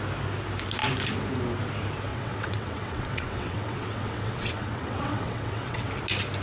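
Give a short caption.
Drill accessories being handled on a table: scattered light clicks and taps as a drill bit, a plastic side handle and a power cord are picked up and set down. Under them runs a faint steady low hum.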